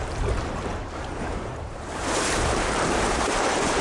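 Shallow sea water washing up onto a sand beach: a soft wash that swells into a loud, foamy rush about two seconds in.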